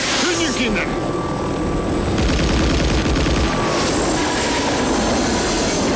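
Film action soundtrack: a helicopter's engine and rotors running loud and steady, with sparks and debris flying, and a short shouted line about half a second in.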